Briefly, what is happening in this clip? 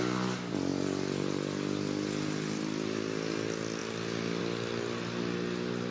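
A motor vehicle engine running.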